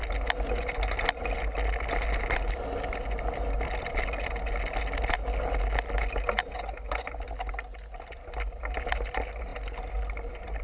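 Mountain bike ridden fast down a rough dirt singletrack, heard from a bike-mounted action camera: wind rumbling on the microphone, with the bike and camera mount rattling and knocking over bumps and tyres running on dirt.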